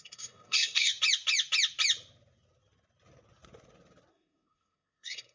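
Budgerigar squawking: a fast run of about seven loud harsh calls, each falling in pitch, then one short call near the end.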